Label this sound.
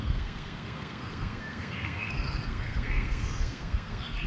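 bird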